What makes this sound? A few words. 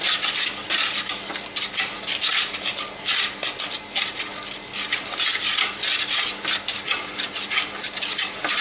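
spoon stirring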